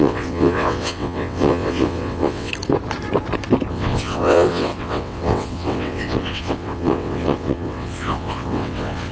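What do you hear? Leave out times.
Close-miked chewing and crunching of shell-on shrimp, with wet mouth sounds and a steady run of small crackles.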